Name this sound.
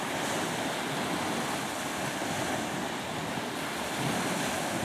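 ocean waves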